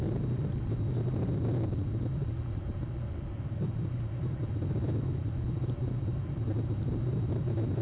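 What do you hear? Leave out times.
Distant cruise ship's engines: a steady low drone heard across the water as the ship passes.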